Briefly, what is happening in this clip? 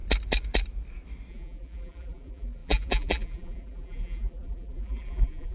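Airsoft pistol firing.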